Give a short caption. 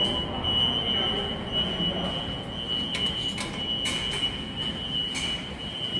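New York City subway train running with a steady, high-pitched wheel squeal held over a rumble.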